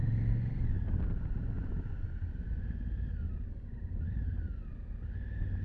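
Honda Africa Twin CRF1000's parallel-twin engine running under way through tight bends, heard from a camera mounted on the bike. The revs drop and pick up again a few times as the rider eases off and accelerates through the turns.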